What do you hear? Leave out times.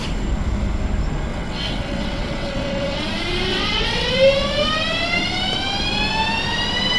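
Siemens Desiro ML electric multiple unit pulling away.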